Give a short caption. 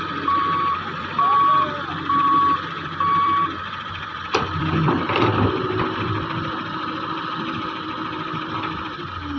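Wheeled excavator's diesel engine running steadily.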